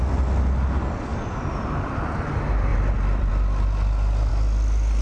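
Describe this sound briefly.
Road traffic: cars and heavy diesel trucks, a loaded log truck among them, driving past with engine and tyre noise.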